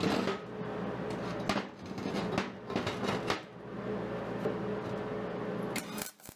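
Steel horseshoe-and-railroad-spike workpiece knocking and clanking on the welding table as it is tipped onto its side, with four sharp metallic knocks. Near the end, a short burst of MIG welding arc crackle as a tack weld is struck.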